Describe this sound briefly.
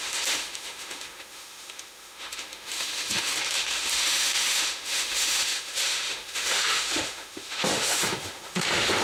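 Things being handled and shifted about at a cluttered garage workbench: irregular clunks, knocks and rustling, with a few sharp louder knocks.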